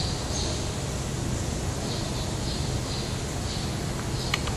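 Outdoor ambience: a steady low hum with faint high chirps recurring about every half second. Near the end comes a quick run of about four sharp clicks.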